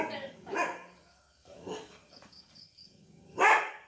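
A dog barking, about four separate barks with pauses between them, the loudest near the end.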